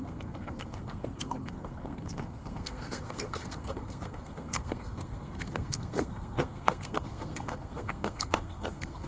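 Close-up eating sounds of a person chewing raw shrimp in a spicy chili sauce: wet mouth clicks and smacks, plus spoon clicks. The clicks are sharp and irregular, getting busier about halfway through, over a steady low rumble.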